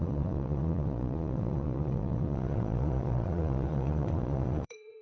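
Steady rumble of a jet airliner's cabin in flight: engine and airflow noise. Near the end it cuts off suddenly and a sustained chime tone begins.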